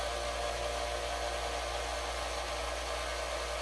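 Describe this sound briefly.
Small benchtop belt sander running steadily, with a metal piece held against the running belt.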